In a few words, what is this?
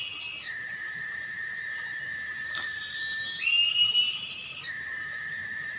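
insects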